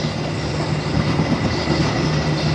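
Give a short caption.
Passenger train coaches rolling past close by on a curved track, the wheels clattering steadily over the rail joints with brief squeals in places.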